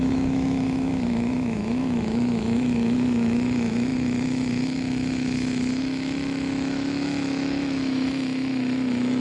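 Pro street diesel pickup's engine held at high revs under full load, dragging a weight transfer sled in a truck pull. The steady engine note wavers briefly about one and a half seconds in, climbs a little mid-pull and eases off slightly near the end.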